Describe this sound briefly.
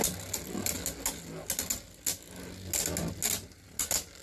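Beyblade Burst spinning tops clashing in a plastic stadium.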